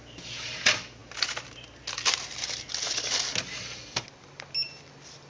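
Shop goods being handled: irregular knocks and rustling of plastic packaging and bottles, with a short beep about four and a half seconds in.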